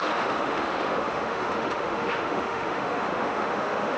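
Fast, turbulent river current rushing and churning around legs standing in the water, a steady wash. A single sharp click sounds just after the start.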